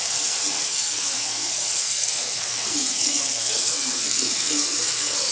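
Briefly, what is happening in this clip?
Tap water pouring steadily into a basin of kangkong (water spinach), splashing over the leaves as they are rinsed by hand.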